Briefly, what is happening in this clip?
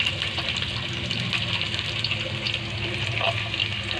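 A pot of liquid bubbling over a wood fire: a steady watery hiss with small scattered crackles.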